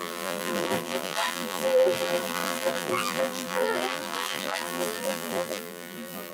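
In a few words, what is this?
handling noise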